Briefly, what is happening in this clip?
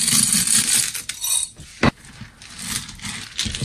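Mini chocolate chips poured from a bowl, pattering and clinking into a glass loaf dish of ice cream.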